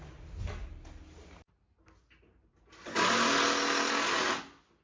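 Low rumbling and bumping as a wrapped bed base is carried up the stairs, cut off abruptly; then a small electric motor runs loud and steady for about a second and a half.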